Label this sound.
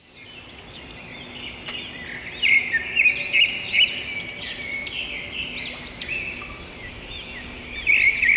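bird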